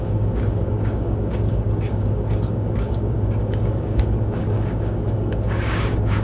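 A marker tip scratching on journal paper, then a hand rubbing and smoothing the page, with small taps and a brief paper rustle near the end, over a steady low hum.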